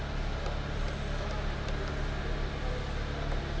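Kia Cadenza's 3.3-litre V6 idling steadily at about 1,200 rpm, a low even hum heard from inside the cabin.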